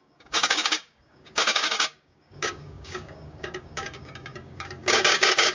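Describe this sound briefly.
A metal file rasping across the teeth of a small hand saw, sharpening them.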